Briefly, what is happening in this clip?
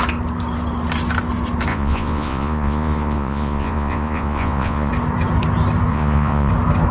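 Light, quick scratching strokes of a thin metal tool across the painted body of a fishing lure, roughing up the paint so it looks like fine hair. The strokes come in a steady run over a low, steady hum.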